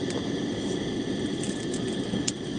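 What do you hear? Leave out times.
Camp stove burner hissing steadily under a cast-iron skillet of bagels.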